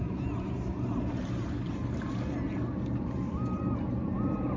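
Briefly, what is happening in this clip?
Many short, arched bird calls over a steady motor hum.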